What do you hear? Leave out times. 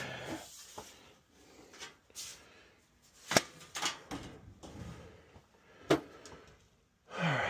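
Handling noises in a cramped space: scattered sharp knocks and clicks.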